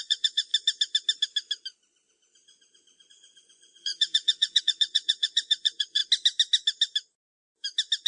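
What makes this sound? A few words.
falcon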